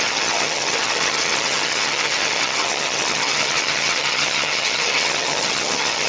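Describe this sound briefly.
Steady rush of air from the air supply that holds a marble floating in its jet, an even hiss with a faint low motor hum underneath, unchanging throughout.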